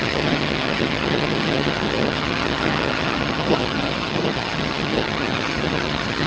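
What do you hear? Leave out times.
Surf breaking steadily onto a sandy beach: a continuous wash of waves with a few louder crashes, and wind blowing across the shore.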